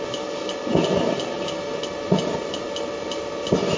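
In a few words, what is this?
embroidery needle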